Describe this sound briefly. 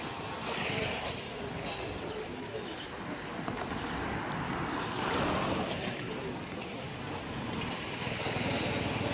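Roadside street traffic.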